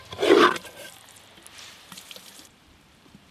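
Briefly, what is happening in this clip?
Thick yellow lollipop syrup being poured from a steel container into a clay pot.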